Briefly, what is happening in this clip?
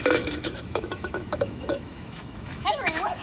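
Running-shoe footsteps on a concrete driveway and light plastic stacking cups clacking as three are stacked up, heard as scattered sharp clicks and knocks.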